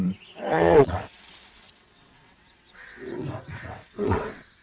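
Brown bear cubs growling and bawling as they play-fight: a steady low call at the start, a wavering cry about half a second in, then a few short grunts near the end.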